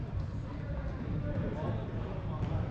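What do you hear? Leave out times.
Dodgeballs being thrown and bouncing, with irregular sharp thuds and smacks throughout, mixed with players shouting across a large echoing hall.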